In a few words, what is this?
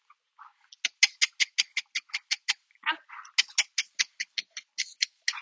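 dog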